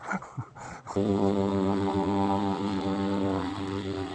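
Small propeller aircraft's engine running at a steady pitch, a level drone that starts abruptly about a second in and fades near the end.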